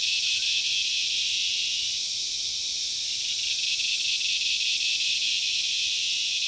Minyon Falls, Australia: Cicadas in Summer
The sound of cicadas in Australian rainforests during summer can be intoxicatingly loud. Their slow communal pulse is quite hypnotic. On the day of this recording their call lasted for hours.